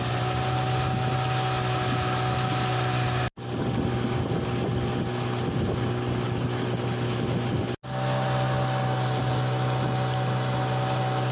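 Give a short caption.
Small outboard motor on the towing boat running at a steady speed, with water rushing under the towed hull.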